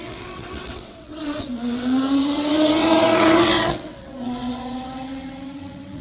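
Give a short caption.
Ferrari sports car engine revving hard.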